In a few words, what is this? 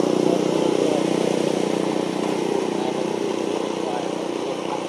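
vehicle engine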